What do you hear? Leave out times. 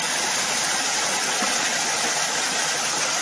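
Steady, loud rush of falling water.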